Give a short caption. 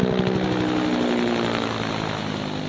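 Helicopters flying past with a steady rotor beat. Two passes, the beat falling in pitch as each goes by.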